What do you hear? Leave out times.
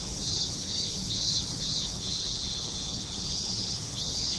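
Insects chirping in the surrounding trees: a steady high hiss with repeated quick chirp clusters, over a low steady rumble.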